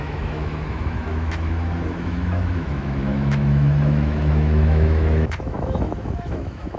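Road vehicle engine running close by at a traffic-light junction: a steady drone that steps up in pitch about three seconds in, then stops abruptly after about five and a half seconds.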